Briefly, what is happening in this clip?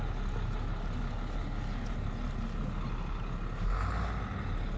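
Steady low rumble of motor vehicle traffic.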